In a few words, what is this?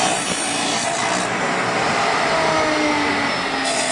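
chop saw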